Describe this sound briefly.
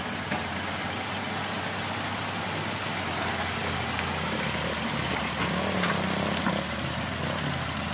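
Halla 130 wheel excavator's diesel engine running steadily and pulling harder for stretches as it digs.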